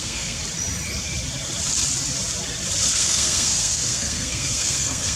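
Outdoor forest ambience: a steady low rumble under a high hiss that swells for about a second near the middle, with a few short, high chirps.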